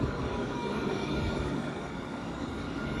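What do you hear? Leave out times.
Alstom Citadis low-floor tram running past at close range.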